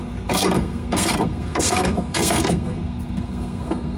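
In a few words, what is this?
ratchet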